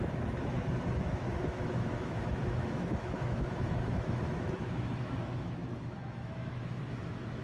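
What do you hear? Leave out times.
Emmepi refrigerator's condenser fans running: a steady rush of air from the fan blades over a steady low hum.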